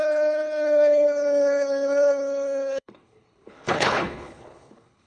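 A long, steady held cry from a man's voice, sinking slightly in pitch, that cuts off abruptly about three seconds in. Shortly after, a wooden interior door is pushed shut with a single slam.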